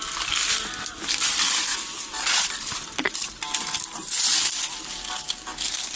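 Forest insects shrilling in swelling and fading waves, with dry leaves and twigs crunching underfoot and one sharp click about three seconds in.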